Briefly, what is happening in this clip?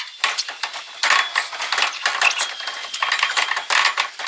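Metal clinking and clattering of a drive shaft and its U-joint being handled and worked into the yoke by hand, many small knocks and clicks in quick succession with two brief pauses.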